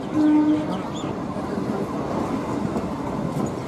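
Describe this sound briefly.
EMU local train carriages moving slowly alongside the platform: a steady rumble of wheels and car bodies with rail clatter.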